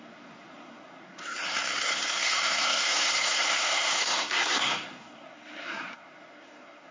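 Sewing machine stitching in a fast run of about three seconds, ending in a few louder clacks. A brief fainter run follows, then it stops.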